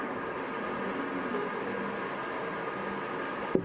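Steady background hiss and hum of a hall, with a single short knock near the end as a drinking glass is set down on the table.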